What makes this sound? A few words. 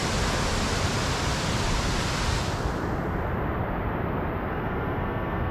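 river water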